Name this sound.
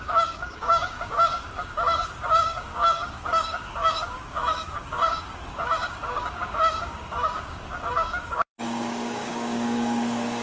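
waterfowl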